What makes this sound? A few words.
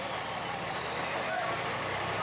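truck engine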